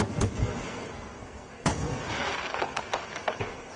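Aerial fireworks shells bursting: two sharp bangs near the start, a louder bang about two seconds in, then a quick rattle of many small pops.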